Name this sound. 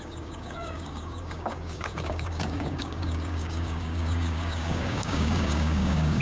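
rumble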